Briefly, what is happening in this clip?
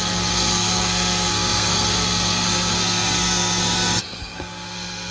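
Tattoo machine running with a steady electric hum.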